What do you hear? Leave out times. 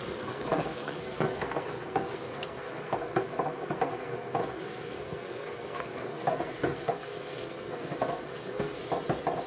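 Water running from a kitchen faucet and splashing onto whole fish in a glass baking dish in a stainless steel sink, with hands rubbing and turning the fish. Frequent small clinks and knocks of the glass dish against the sink.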